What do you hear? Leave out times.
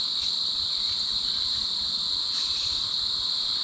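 Steady chorus of crickets: a continuous high-pitched trilling that doesn't let up.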